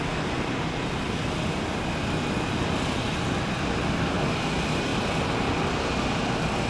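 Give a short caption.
Jet noise from a landing Airbus A320neo with CFM LEAP engines, touching down and rolling out, over steady road-traffic hum.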